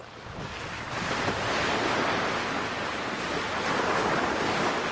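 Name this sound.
ocean waves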